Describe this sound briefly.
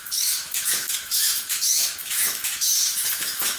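Hobby servos of a homemade six-legged walking robot whining steadily as it walks.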